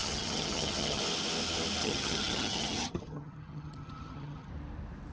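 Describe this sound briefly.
A power ratchet spinning out a power steering cooler mounting bolt with a quarter-inch drive 10 mm socket on a long extension.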